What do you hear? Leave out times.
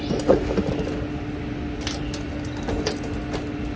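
Metal clanks and knocks of a cast-iron bench vise being handled and lifted off a steel mounting bar.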